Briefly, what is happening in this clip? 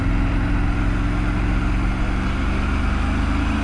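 Triumph Tiger motorcycle's three-cylinder engine pulling away at low speed.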